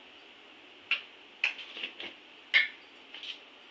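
A few light clicks and taps of kitchen utensils, starting about a second in, over a faint steady hiss.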